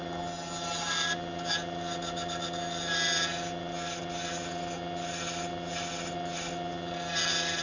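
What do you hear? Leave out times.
Small wood lathe motor starting up and running with a steady hum, while a carbide turning tool scrapes a zebrano pen blank on the mandrel in repeated, uneven bursts, roughing off the bulk of the wood.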